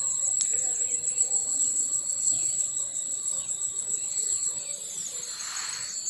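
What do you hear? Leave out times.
A faint, steady, high-pitched chorus of evening insects, with a fast pulsing trill.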